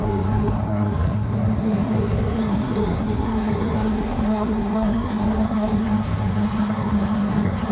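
Potensic D85 quadcopter's motors and propellers buzzing steadily in flight, picked up by the camera riding on the drone: a constant hum at one steady pitch.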